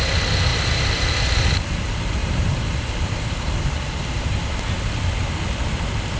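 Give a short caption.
Steady low rumble of wind and a motor vehicle's engine, picked up from a vehicle moving at speed.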